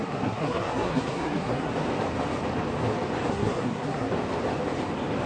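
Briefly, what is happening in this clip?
Running sound of a JR Kyushu 415 series 500-subseries electric train at speed, heard inside the passenger car: a steady rumble of wheels on rail with a few faint clicks of rail joints along the way.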